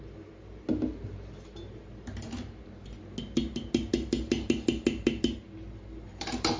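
Metal utensils clinking against a steel mixing bowl as jaggery syrup is strained into rice flour: a couple of single clinks, then a quick run of about ten sharp taps, about five a second, and another clink near the end.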